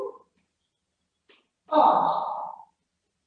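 A person's voice: two short vocal sounds with no clear words, the first trailing off about half a second in, the second about two seconds in and lasting about a second.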